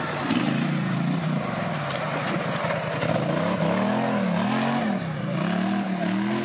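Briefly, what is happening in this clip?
Racing quad (ATV) engine revving up and down over and over.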